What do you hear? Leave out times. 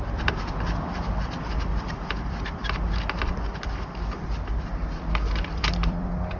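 Small scattered clicks and ticks of a hand tool working the screws under a motorcycle's rear seat, over a steady low rumble.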